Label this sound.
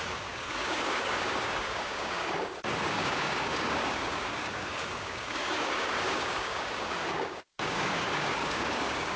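water noise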